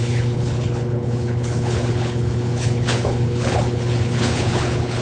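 Steady low hum of boiler-room machinery, with a few faint knocks and shuffles of movement about halfway through.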